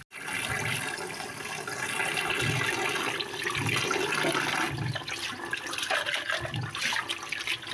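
Kitchen tap running full onto dishes in a sink while cups are rinsed under the stream. A few light clinks of crockery come in the second half.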